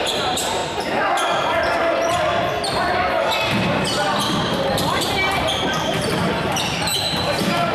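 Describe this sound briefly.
A basketball dribbled on a hardwood gym floor in repeated bounces, under voices of spectators and players calling out, all echoing in a gymnasium.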